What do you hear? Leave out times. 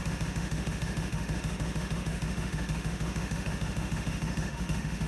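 1946 Harley-Davidson WL's 45 cubic inch flathead V-twin idling with a steady, even pulse.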